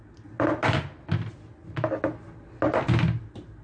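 A dark metal baking tray filled with cake batter knocked down against the worktop, a run of about eight dull thuds, mostly in quick pairs, settling the batter in the tray.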